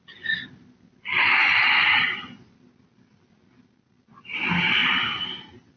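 A person breathing audibly while holding a yoga pose: two long, soft breaths about three seconds apart.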